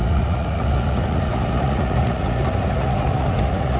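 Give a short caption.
Heavy diesel earthmoving machinery running steadily, a low engine drone with a thin steady whine above it.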